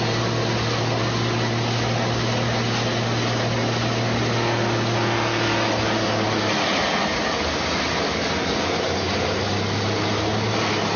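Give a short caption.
Oil palm frond chopper machine running steadily.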